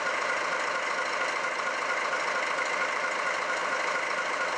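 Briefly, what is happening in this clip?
Diesel engines idling steadily in three takes. First a quieter engine runs.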